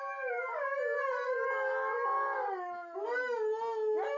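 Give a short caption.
Two Alaskan Malamutes howling together in long, wavering howls that overlap.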